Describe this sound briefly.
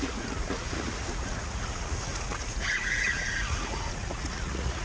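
Wind rumbling on the microphone and small waves lapping against a plastic sit-on-top kayak's hull.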